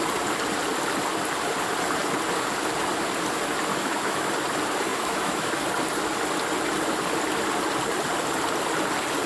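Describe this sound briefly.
Shallow rocky stream rushing over and around boulders in small rapids, a steady, unbroken wash of water.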